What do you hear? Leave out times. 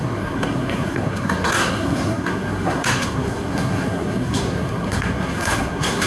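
A small product box being handled and worked open by hand: soft rubbing and scraping of the box with scattered small clicks and taps, three of them sharper and louder, over a low steady background hum.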